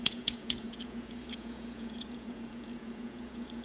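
Small clicks and taps of fingers and fingernails handling a metal diecast model car, prying at its hood to try to open it; a quick run of clicks in the first second, then scattered ones. A steady low hum runs underneath.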